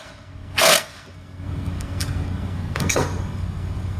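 Cordless 3/8-inch ratchet (Milwaukee M12) given two short trigger bursts about a second apart as the 17 mm motor mount bolt snugs down tight, followed by a couple of faint clicks.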